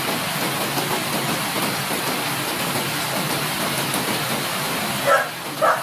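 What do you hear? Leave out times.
Dogs barking in scattered clusters of short barks over the steady hiss of rain.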